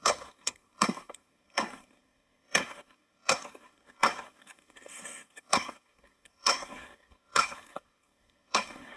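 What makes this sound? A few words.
machete chopping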